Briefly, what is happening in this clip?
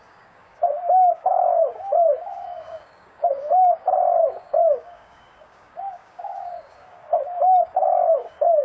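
Zebra dove cooing.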